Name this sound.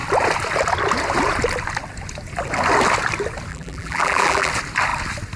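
water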